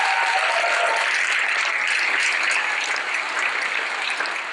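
Audience applauding, the clapping slowly fading.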